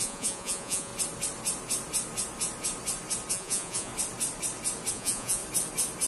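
Cicadas calling from a tree: a high, pulsing buzz that repeats evenly about four to five times a second.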